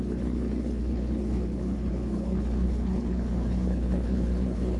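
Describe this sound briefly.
2008 Yamaha R6's inline-four engine idling steadily through an M4 aftermarket exhaust while warming up after a cold start.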